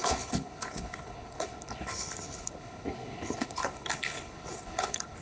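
Cardboard box being opened by hand: scattered sharp taps and scrapes of cardboard flaps, the sharpest about a third of half a second in, with faint rustling between.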